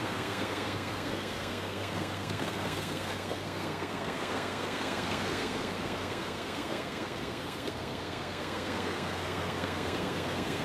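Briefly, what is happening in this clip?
Waves and surf with wind buffeting the microphone, over the steady low drone of a flybridge motor yacht's engines as it runs through rough inlet water.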